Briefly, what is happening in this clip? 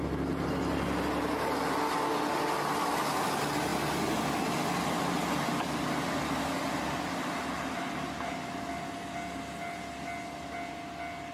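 KiHa 52 diesel railcar passing over a level crossing.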